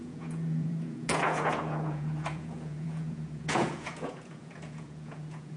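Clear plastic window film and Scotch tape being handled: rustling and crackling, with two sharp, louder crackles, one about a second in and one near three and a half seconds in. A faint steady hum runs underneath.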